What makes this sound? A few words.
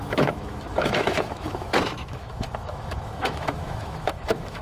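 socket wrench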